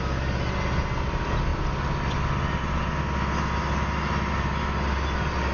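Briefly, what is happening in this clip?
Steady low drone of a car's engine and tyre noise, heard from inside the moving car.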